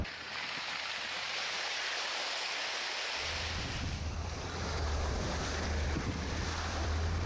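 Jeep driving off-road: a strong hiss of wind on the microphone and tyre noise, with a steady low engine drone coming in about three seconds in.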